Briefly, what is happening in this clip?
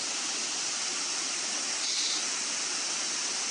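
Rocky stream rushing over boulders and small cascades, a steady hiss of running water. A few brief clicks break through it.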